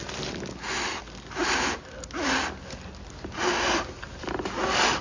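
A person blowing short puffs of breath onto wet acrylic pour paint, about five puffs roughly a second apart, to push the paint around and open up more cells.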